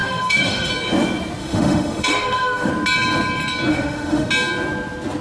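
Train running with a rumble, its horn sounding in a series of short blasts, each starting sharply.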